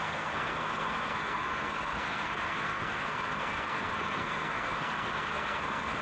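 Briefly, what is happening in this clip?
Series II 3800 V6 and Getrag 282 five-speed transaxle of a 1988 Pontiac Fiero, recorded from beneath the car: steady engine and drivetrain noise.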